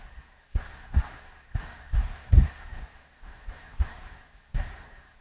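Marker drawing strokes on a whiteboard, heard as faint, irregular dull thumps about twice a second.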